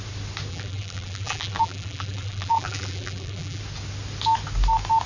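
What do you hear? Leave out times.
Nokia 3410 keypad tones: faint, short single-pitch beeps, one for each key press, coming at irregular intervals as the menu keys are pressed, with two quick runs of rapid presses. Faint clicks of the rubber keys go with them.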